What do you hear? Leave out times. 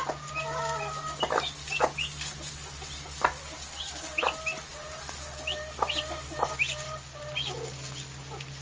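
A hen clucking to her brood while the chicks peep in short high notes, with scattered light clicks and a steady low hum underneath.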